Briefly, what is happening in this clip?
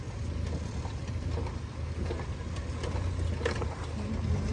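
Suzuki Jimny's engine running at low revs as it crawls up a steep dirt slope.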